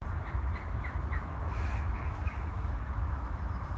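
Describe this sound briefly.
A crow-family bird calling a few times with short harsh caws, over a steady low rumble.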